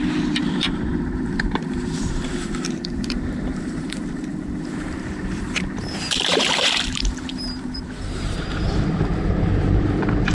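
A boat motor's steady low hum, with scattered light clicks and knocks from handling a caught crappie and the rod. There is a short, louder rushing noise about six seconds in.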